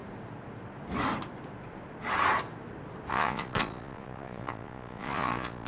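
Four rasping strokes of a hand tool scraped across a piece of material on a worktable, each about half a second long, with two short sharp taps between the later strokes.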